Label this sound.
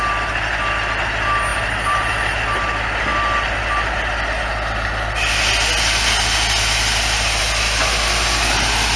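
backup alarm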